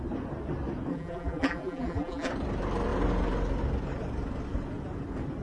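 Behemoth roller coaster train cresting the lift hill and tipping into the first drop: a low rumble of the train on the track, with a rush of air building a little about three seconds in. Two sharp clicks come before it.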